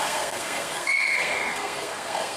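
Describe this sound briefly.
A basketball bouncing as it is dribbled on a concrete court, with short sharp knocks, under indistinct shouting and chatter from the players and spectators.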